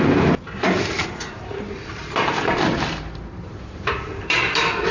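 A steady rush of noise cuts off abruptly about half a second in, followed by a scatter of sharp knocks and clunks from a glass entrance door and plastic mailer packages being handled, with a quick run of knocks near the end.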